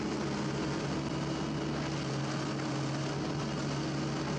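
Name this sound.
excavator engine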